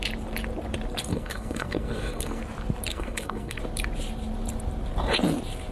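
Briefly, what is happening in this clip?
Close-miked eating sounds of grilled eel in spicy sauce: sticky bites, chewing, and wet lip and mouth clicks, with a few longer, louder slurping bites.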